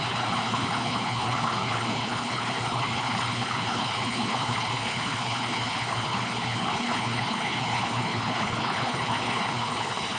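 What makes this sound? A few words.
tractor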